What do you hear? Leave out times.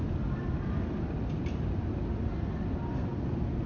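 Ambience of a large indoor mall floor.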